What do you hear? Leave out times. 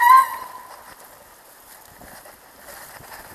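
Mountain bike riding over a dirt forest trail, with steady rattle and wind noise.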